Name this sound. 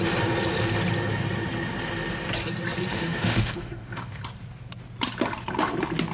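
water tap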